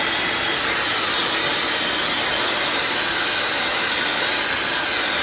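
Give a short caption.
Dyson Supersonic hair dryer running on a steady setting, a constant rush of blown air.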